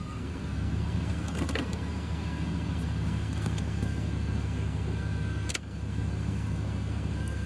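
GM pickup engine idling, heard from inside the cab, with a thin steady whine above it and a few sharp clicks. The engine sound cuts off abruptly near the end.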